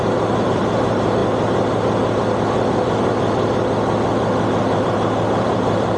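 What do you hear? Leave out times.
Ship's Wärtsilä diesel engine running at a steady speed: a loud, unchanging mechanical noise over a constant low hum.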